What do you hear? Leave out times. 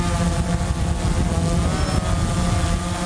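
Camera drone's electric motors and propellers whirring close up: a steady buzz whose pitch wavers up and down as the drone manoeuvres.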